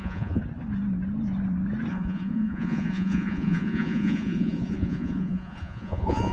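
Off-road truck's engine running hard across the sand, its pitch rising and falling repeatedly with the throttle. Near the end, as the truck leaves the ground over a bump, there is a sudden jolt of noise and then a loud, high cry that falls in pitch.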